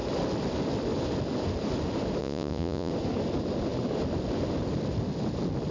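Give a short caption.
Loud, steady wind rush buffeting a helmet-camera microphone on a moving Junak M12 Vintage 125 motorcycle, with road and engine noise blended in beneath.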